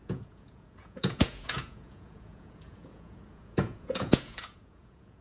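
Staple gun driving staples through fleece into an ottoman frame: a small click, then two clusters of sharp mechanical clacks about three seconds apart, each with one loud shot among smaller clicks.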